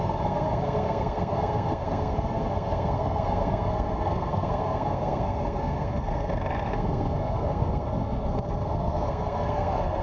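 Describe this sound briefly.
Motorcycle running steadily at cruising speed on the highway, its engine tone under constant rushing wind noise.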